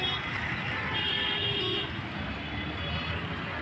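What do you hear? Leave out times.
Busy city street traffic: a steady din of engines and wheels with repeated vehicle horn toots.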